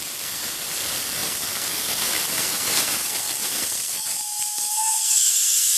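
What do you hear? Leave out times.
Steam locomotive SŽ 06-018 blowing steam out beneath it, around the cylinders and wheels.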